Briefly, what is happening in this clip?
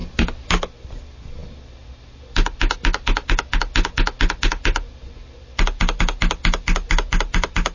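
A stock ProtoArc x RoyalAxe R68 65% mechanical keyboard being typed on quickly and continuously.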